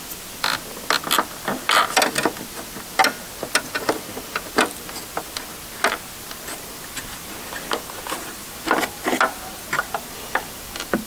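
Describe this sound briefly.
Scattered plastic clicks and small rattles of Hyundai i30 tail-light bulb sockets being twisted into and out of the rear light housing.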